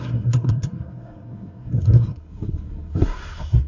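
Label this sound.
ratchet wrench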